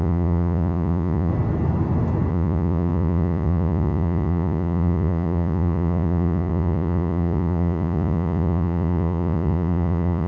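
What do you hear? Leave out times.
Steady cabin noise of a Boeing 737-700 in flight, heard from a window seat beside the wing: a constant low rumble of airflow and its CFM56-7B turbofan engines, with a faint steady high whine over it.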